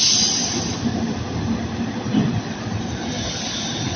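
A sharp, loud hiss of compressed air venting from a GE Silverliner IV electric railcar's pneumatic system, fading over about a second, with a softer hiss starting again about three seconds in, over the steady low hum of the standing train.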